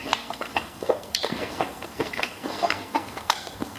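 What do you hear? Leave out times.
Close-miked eating of stewed pork knuckle: chewing, biting and wet lip-smacking on the soft, gelatinous skin and meat, in irregular bursts.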